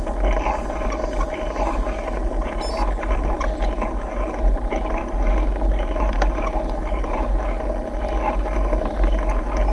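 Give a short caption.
Steady riding noise picked up by a mountain bike's handlebar-mounted camera: a constant low rumble with a rush of road and bike noise over it.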